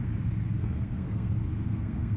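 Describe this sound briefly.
Steady low rumble of an idling vehicle engine, even and unbroken.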